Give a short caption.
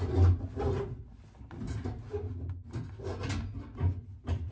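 Sheet-metal rear package tray being worked into place by hand around a roll bar: irregular knocks, clunks and scraping of metal against metal and trim.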